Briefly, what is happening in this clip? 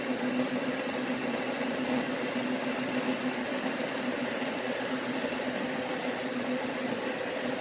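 Sawmill machinery running with a steady, unchanging hum.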